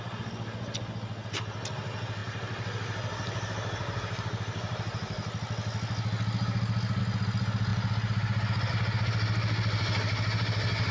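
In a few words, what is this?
truck engine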